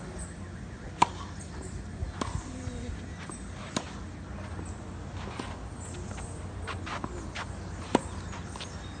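Tennis ball struck by rackets during a rally: a few sharp pops several seconds apart, the loudest about a second in and another near the end, with fainter hits and bounces between.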